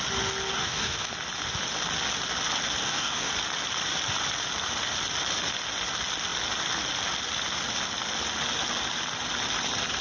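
Water jets of a floor fountain splashing down onto stone paving: a steady hiss of falling water.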